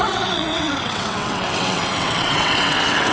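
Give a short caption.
Nitro two-stroke .90-size engine of an RC racing boat, running at high revs through a QFE 1467 tuned pipe with a steady high-pitched wail.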